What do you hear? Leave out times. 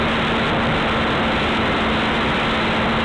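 Motor and propeller of a radio-controlled scale model PZL-104 Wilga running steadily, heard through a cheap onboard camera's microphone as a loud rushing noise with a faint steady hum.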